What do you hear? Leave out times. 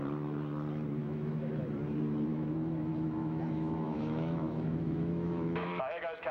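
Solo grasstrack motorcycle's single-cylinder engine running flat out on a flying lap.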